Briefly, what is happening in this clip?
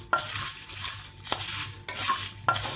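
A metal spatula stirs and scrapes whole dried red chillies and seeds around a clay pot as they dry-roast without oil: an irregular run of scraping strokes with the spices rattling.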